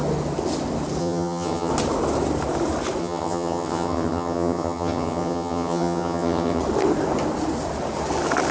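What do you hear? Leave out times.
Domestic pigeons cooing, many short coos repeated over and over, above a low steady rumble.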